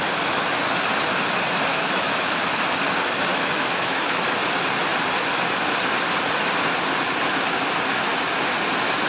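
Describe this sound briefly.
Heavy rain falling steadily on a wet concrete rooftop, a dense, even hiss that does not let up.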